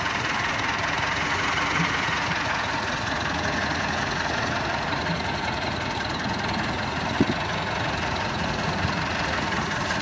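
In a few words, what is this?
tractor engine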